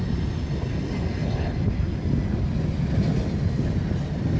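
Blue Angels F/A-18 Super Hornet's twin jet engines running as the jet rolls along the runway: a steady low rumble.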